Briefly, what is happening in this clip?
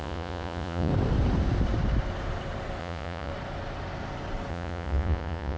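Cat log loader working at a log truck.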